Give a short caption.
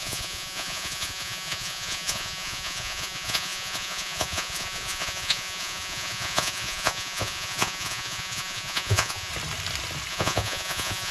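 Minced garlic sizzling in oil in a nonstick frying pan, stirred with a wooden spoon that knocks against the pan now and then.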